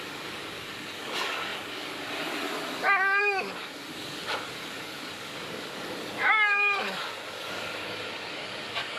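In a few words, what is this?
dog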